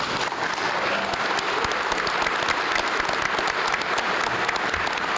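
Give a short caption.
Large audience applauding, a dense and steady clapping without pause.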